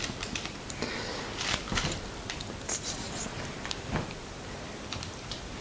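Light scratching, rustling and soft thumps of a kitten scampering and clawing over a fabric sofa, with a short burst of rustling about three seconds in.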